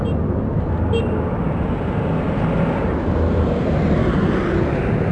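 Steady rushing background noise like road traffic, with a couple of faint clicks in the first second or so and a slight swell in the middle.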